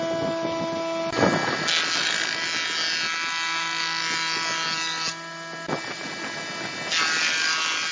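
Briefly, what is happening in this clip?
A jointer and a thickness planer run with a steady motor whine while boards are fed through their cutterheads. Several cutting passes each add a loud hiss that comes and goes.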